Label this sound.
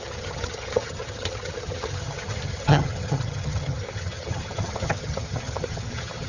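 frying food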